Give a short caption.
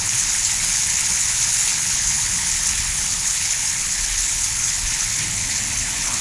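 Heavy thunderstorm rain falling in a steady hiss.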